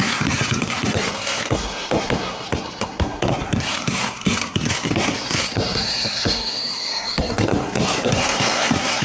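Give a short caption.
Fireworks launched from the ground in rapid succession: a dense run of sharp bangs and launch thumps over steady crackling, with a few thin whistling tones between shots.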